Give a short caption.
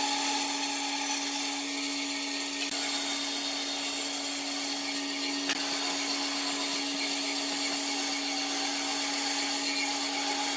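Bandsaw running with its blade cutting through a wooden board: a steady motor hum under the hiss of the blade in the wood.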